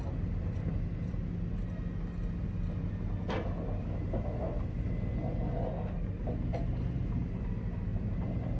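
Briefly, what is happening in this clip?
Forklift engine running steadily with a low drone as the forklift drives on rough ground.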